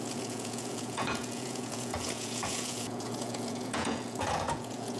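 Cubed guanciale sizzling in a stainless steel frying pan over a low gas flame as its fat renders, with a few sharp pops. The sizzle thins about three seconds in, and a few knocks follow near the end.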